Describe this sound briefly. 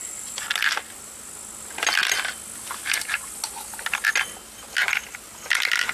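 A small part dropped inside a stripped-down Chinese chainsaw rattling and clicking against the plastic housing as the saw body is tilted and shaken.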